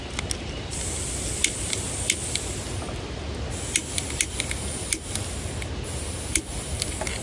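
Small handheld gas torch hissing in two spells, from about half a second in and again from about three and a half seconds in, as it heats a heat-shrink wire fitting. Six sharp clicks are scattered through.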